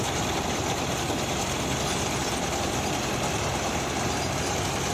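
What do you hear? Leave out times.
Mahindra Arjun Novo tractor-mounted combine harvester, engine and harvesting machinery running steadily under load as it cuts and threshes a standing millet crop.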